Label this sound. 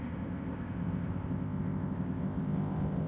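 diesel locomotive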